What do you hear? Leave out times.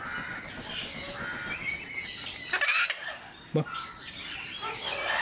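Parrots squawking and chirping.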